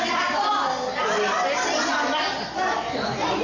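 Speech and chatter from several people talking at once.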